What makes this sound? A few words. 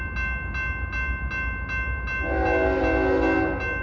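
crossing bell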